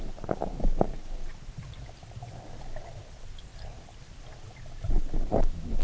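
Muffled low rumbling and thumping of water and handling noise on a camera filming underwater, in two clusters: one at the start and another about four and a half seconds in.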